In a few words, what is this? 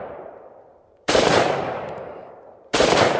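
rifle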